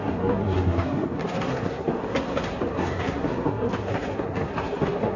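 Clickety-clack of passenger-train wheels over rail joints, heard from aboard the moving train: a quick, uneven run of metallic clacks over a steady rumble.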